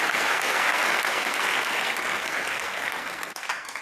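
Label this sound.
audience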